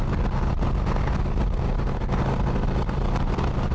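Motorcycle engine running at a steady cruise, with wind noise on the microphone.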